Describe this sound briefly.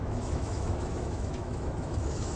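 Ofunato Line BRT bus running, heard from inside: a steady low engine and road rumble with a couple of brief knocks or rattles.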